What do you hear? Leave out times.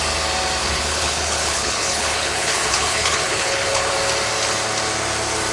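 Dairy barn machinery running steadily: a constant low hum with a thin, higher whine on top.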